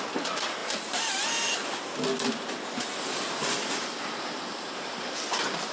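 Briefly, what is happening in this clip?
Car-factory assembly-line noise: a steady mechanical hum broken by frequent metallic clanks and knocks and short hissing bursts from tools at the line.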